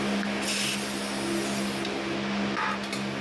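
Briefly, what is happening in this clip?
Scattered metal clinks and knocks of hand tools being set on a lower control arm's 21 mm nut and bolt, over a steady machine hum.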